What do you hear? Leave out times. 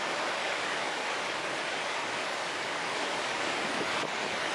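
Steady rush of a large, high-volume river waterfall, an even wash of falling water.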